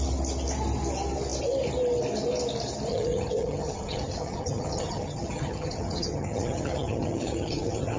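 A thin stream of water poured from a plastic cup into a plastic mixing bowl of flour, a steady trickle, with a single brief knock a little over three seconds in.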